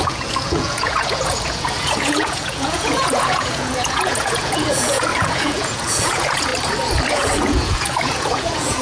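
Water trickling and lapping around a small boat as it is paddled through floodwater, with small knocks and splashes and a few dull low knocks about seven seconds in.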